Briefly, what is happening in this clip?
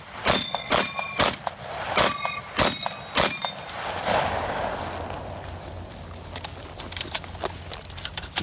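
Shotgun fired in fast strings at steel targets, the steel ringing after the hits.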